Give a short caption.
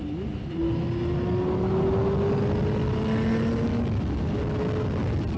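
Yamaha Fazer 600's inline four-cylinder engine under way.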